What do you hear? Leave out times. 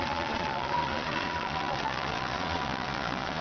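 Diesel locomotive hauling a passenger train as it pulls out of the station: a steady engine rumble mixed with the running noise of the coaches passing.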